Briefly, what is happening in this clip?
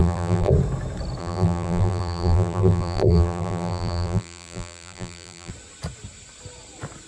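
A hand tool striking bamboo.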